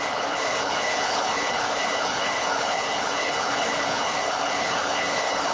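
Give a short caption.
Handheld hair dryer running on high: a steady rush of blown air with a thin steady whine.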